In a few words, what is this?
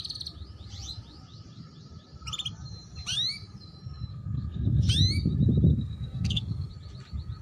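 canary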